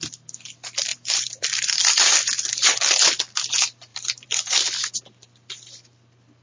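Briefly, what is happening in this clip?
A hockey-card pack's wrapper being torn open and crinkled by hand.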